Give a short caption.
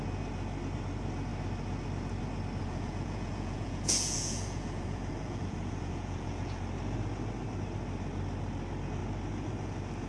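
Log truck's diesel engine running steadily while its self-loader crane lifts logs.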